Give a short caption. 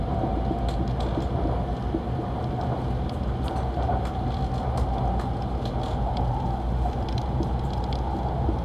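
Interior sound of a Kyushu Shinkansen 800 series train running on a viaduct: a steady low rumble of the wheels and running gear.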